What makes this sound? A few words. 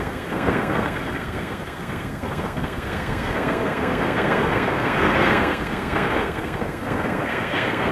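wind noise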